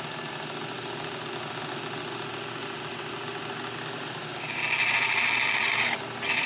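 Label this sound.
band saw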